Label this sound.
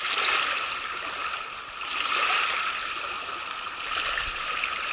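waves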